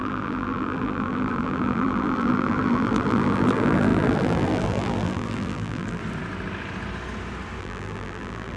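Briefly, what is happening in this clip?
Two fire engines driving past one after the other, their engine and tyre noise swelling and fading away.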